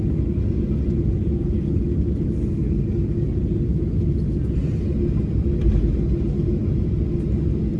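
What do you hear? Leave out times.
Boeing 737-800's CFM56 engines running at idle as the aircraft taxis, heard inside the cabin: a steady low rumble with a constant hum.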